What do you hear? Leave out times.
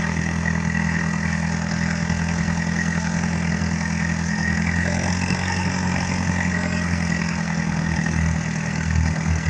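Diesel engine of a fishing launch running steadily under way, with water rushing past the hull.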